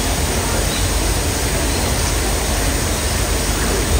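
Steady outdoor background hiss of light rain, with a low rumble underneath and no distinct events.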